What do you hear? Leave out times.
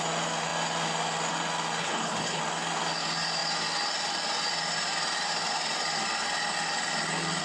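Milling machine taking a facing cut with a rotating milling cutter across the top of a cast steam chest for a model traction engine: a steady cutting noise over the constant hum of the motor.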